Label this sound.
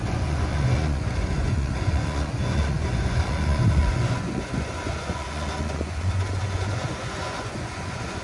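SUV engine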